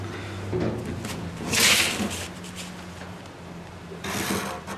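Marker pen drawing on pattern paper along a plastic ruler, with the paper and ruler shifting. Two short scratchy strokes are heard, about two seconds in and again near the end.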